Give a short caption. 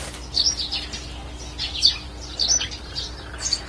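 A small bird chirping over and over.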